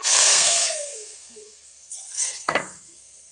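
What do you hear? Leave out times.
Hot oil with red chilli powder poured as a tadka into a pot of nihari.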